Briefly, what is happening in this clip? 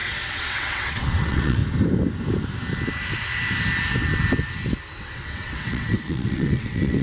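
Boeing 757-200 airliner's jet engines running as it rolls along the runway: a steady high whine over an uneven low rumble that swells and fades.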